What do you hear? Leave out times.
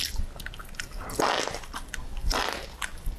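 Close-up eating sounds of a bundle of chili-coated enoki mushrooms: wet bites and chewing in irregular short bursts.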